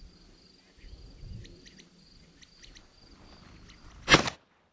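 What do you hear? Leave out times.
Valley quail giving sharp, repeated warning calls from a bush.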